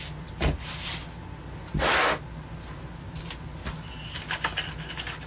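Handling sounds of a plastic-backed adhesive stencil transfer sheet: a soft knock about half a second in, a brief louder rustle about two seconds in, then light crinkling and ticking as the sheet is handled and laid down.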